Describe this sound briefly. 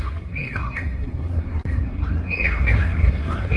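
Birds squawking in short calls that drop in pitch.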